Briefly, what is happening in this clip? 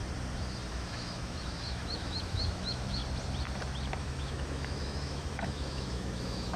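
A bird calling.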